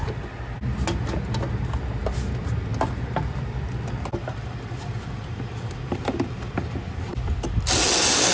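Plastic engine air-intake tube and its rubber bellows on a Ford 2.7 EcoBoost being pushed into place and clamped by hand: scattered plastic clicks, knocks and rubbing over a low rumble. About seven and a half seconds in, a loud steady rushing noise starts suddenly.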